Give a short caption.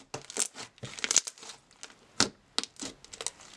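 Hands poking, squeezing and stretching thick, airy slime: an irregular run of sharp pops and clicks as trapped air bursts, with a few short sticky tearing, crackling stretches.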